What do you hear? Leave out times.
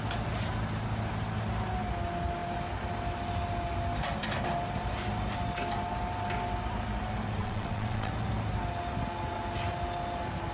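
Heavy diesel construction machinery running under load, with a steady high whine that steps up and down in pitch over a low engine rumble.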